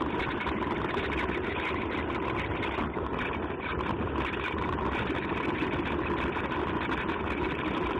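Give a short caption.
Small electric drive motor and gears of a little floor-scurrying vehicle, running steadily and loud, as picked up by its own onboard microphone.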